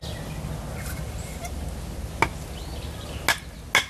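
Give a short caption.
Firewood being split into kindling by batoning a knife.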